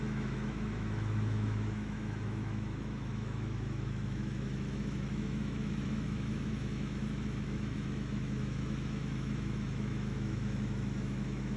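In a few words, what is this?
riding mower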